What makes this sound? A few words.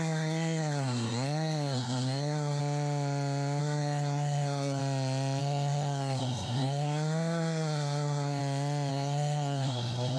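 chainsaw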